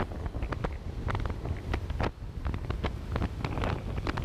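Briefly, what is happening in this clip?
Wind buffeting a GoPro Hero4's microphone on a moving motor scooter: a loud, constant low rumble broken by fast, irregular crackling gusts.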